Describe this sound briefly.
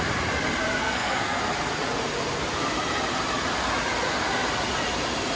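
Steady rushing background noise of an indoor water park hall, with water running and ventilation blowing under a high roof. Faint, distant voices drift through it.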